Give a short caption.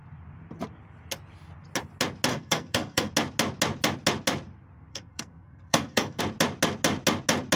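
Steel hammer rapping on a socket set over a new U-joint bearing cap, driving the cap into the driveshaft yoke, metal ringing on metal.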